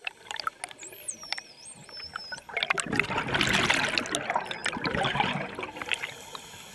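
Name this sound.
scuba regulator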